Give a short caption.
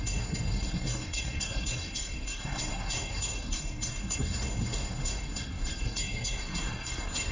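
Double-stack container freight cars rolling past: steel wheels rumbling and clattering over the rail joints. A rapid, steady metallic ringing sits on top, typical of a grade-crossing bell.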